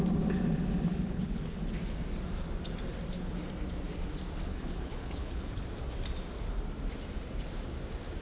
Paris, Saint Ambroise Church, end of a Mass
End of a Mass, inside church. Footsteps leaving.